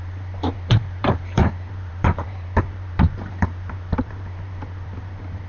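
Basketball thudding against concrete paving slabs, about nine irregular bounces and knocks that stop a little past halfway, over a steady low hum.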